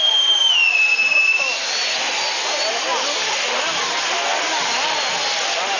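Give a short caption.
Castillo fireworks burning.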